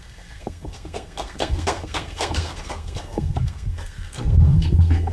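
A run of irregular sharp clicks and knocks, several a second, with low thumps that build to their loudest about four and a half seconds in.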